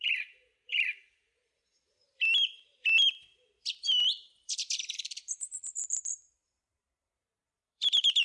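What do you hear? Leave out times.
Songbird calling and singing in separate phrases.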